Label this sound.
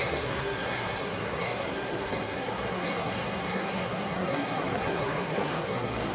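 passenger train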